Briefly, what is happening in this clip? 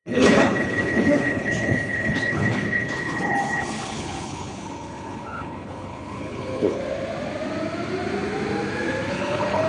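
MP14 automatic metro train departing.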